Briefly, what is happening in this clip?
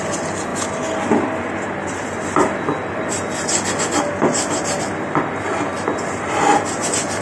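A steel part of old tin snips being hand-sanded with sandpaper: faint rubbing strokes that come in runs, with a few light clicks and taps of metal scattered through.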